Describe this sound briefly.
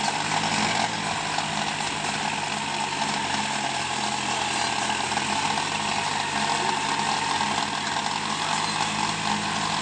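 New Holland 5510 tractor's diesel engine running steadily under load, driving a rotavator as it churns through soil and crop residue.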